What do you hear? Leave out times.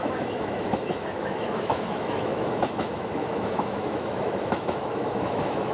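KiHa 40 diesel railcar running along the line: a steady engine and wheel drone with the clickety-clack of wheels over rail joints.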